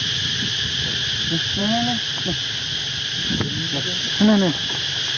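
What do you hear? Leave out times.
Steady high-pitched drone of insects in the forest.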